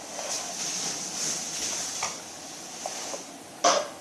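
Red plastic party cups being restacked into a pyramid on carpet: a few faint, light plastic taps and clicks as the cups are set on one another, with a sharper click near the end.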